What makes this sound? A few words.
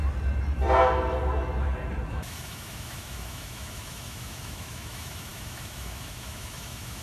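train horn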